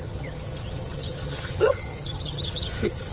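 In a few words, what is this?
songbirds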